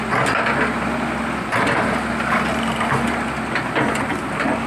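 Concrete cracking and crashing as a Hyundai excavator's bucket breaks into a building's wall and roof slab. There are two loud crashes about half a second and a second and three-quarters in, then smaller knocks of falling rubble, over the steady hum of the excavator's diesel engine.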